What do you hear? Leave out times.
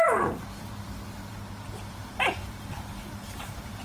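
XL American Bully puppy barking during play-fighting.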